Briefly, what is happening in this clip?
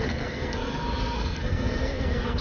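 Low steady outdoor rumble with a faint constant hum.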